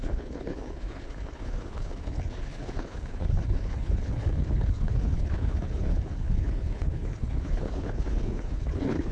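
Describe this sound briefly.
Mountain bike rolling fast down a snowy trail: a steady rushing noise from the tyres on snow, mixed with small irregular rattles and knocks of the bike over the bumps.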